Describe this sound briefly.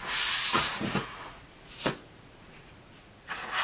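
Large sheets of heavy printmaking paper sliding and rustling against each other as they are shuffled by hand through a stack, in two stretches, with a single light tap between them.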